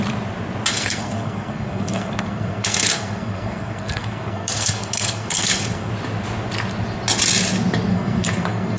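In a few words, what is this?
ladle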